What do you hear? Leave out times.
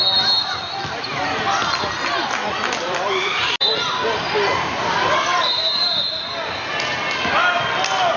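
A youth basketball game in a gym: a basketball bouncing on the hardwood court under constant talking and shouting from players and spectators.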